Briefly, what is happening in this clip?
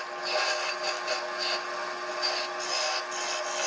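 Wood lathe running with a steady motor hum while a hand-held pad or paper rubs against the spinning spalted cherry goblet, in uneven strokes that grow louder and harsher now and then.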